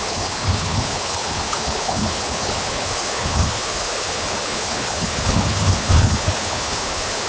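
A shallow river's running water, with splashing as a hand swishes purple cabbage through it to rinse it. The water sound cuts off suddenly near the end.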